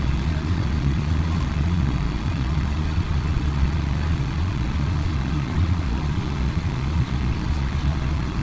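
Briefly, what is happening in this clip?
Steady low rumble of a Boeing 777's engines and airflow heard inside the passenger cabin.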